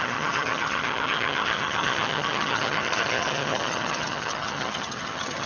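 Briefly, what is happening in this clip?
Recorded diesel engine sound from a DCC sound decoder in an OO gauge model locomotive, running steadily through the model's small speaker.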